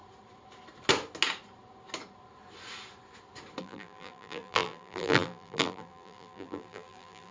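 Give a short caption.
Hard plastic tool case's latches being flipped open and its lid handled and lifted off: a long series of sharp plastic clicks and clacks, some in quick clusters.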